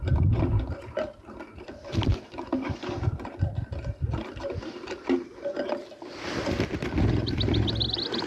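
Handling noise from a phone held in one hand while the other grips small birds: scattered rustling and low rumbles, with one sharp knock about two seconds in. Near the end a hiss of movement comes with a brief run of rapid high ticks.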